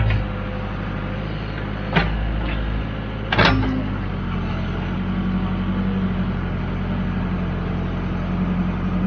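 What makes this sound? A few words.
diesel engine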